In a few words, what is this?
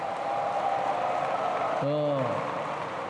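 applause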